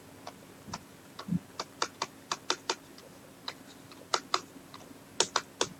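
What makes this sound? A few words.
computer mouse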